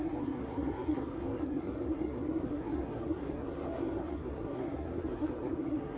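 MTR Tsuen Wan line M-Train running at steady speed, heard from inside the passenger car: a continuous rumble of wheels on rail with a steady drone.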